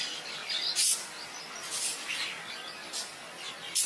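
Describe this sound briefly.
Parakeets calling: harsh, rapid screeching chirps in bursts.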